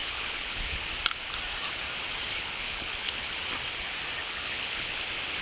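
Steady outdoor background hiss with a low rumble, broken by a few faint clicks as the fruit is picked and eaten.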